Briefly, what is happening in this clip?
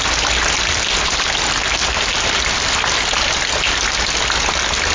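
Steady rain falling on wet paving stones and puddles: an even hiss of rainfall with many separate drop ticks scattered through it.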